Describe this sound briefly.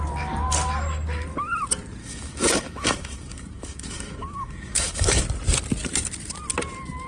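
A shovel digging into loose garden soil, with several sharp scrapes and thuds of the blade. Chickens cluck and give drawn-out calls throughout.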